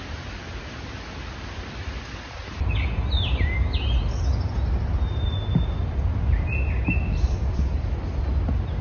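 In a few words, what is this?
water trickle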